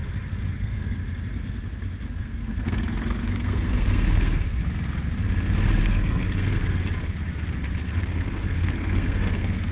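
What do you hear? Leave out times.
Quad ATV engine running at low speed while riding along a gravel trail, a steady low drone that rises and falls a little in level.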